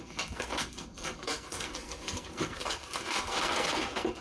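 Cardboard and plastic packaging being handled: an irregular run of rustles, scrapes and light clicks as a box is slid out of its sleeve and a clear plastic tray is pulled out, busiest about three seconds in.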